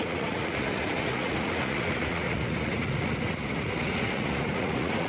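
Sea surf breaking against a rock breakwater: a loud, continuous rushing rumble with no distinct breaks.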